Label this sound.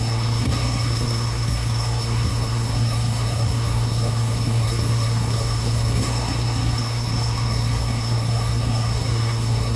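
hum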